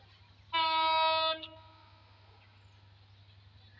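A single horn blast from a train, most likely the approaching locomotive: one steady note held for just under a second, starting and stopping abruptly, with a faint tail after it.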